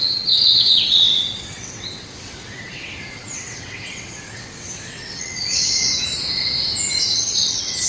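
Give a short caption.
Small songbirds chirping and twittering in quick, high phrases, with several louder flurries, over a faint steady background noise.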